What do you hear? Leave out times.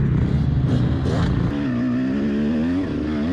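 Off-road dirt-bike engines revving hard and unevenly as riders clamber over a big log obstacle, the pitch swinging up and down repeatedly with each throttle blip.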